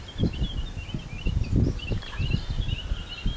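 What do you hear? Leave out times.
Small birds twittering steadily in many short high chirps, over irregular low rumbling gusts of wind buffeting the microphone.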